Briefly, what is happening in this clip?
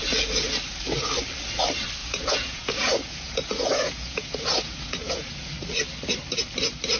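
Fish frying in oil in a kadai, a steady hiss.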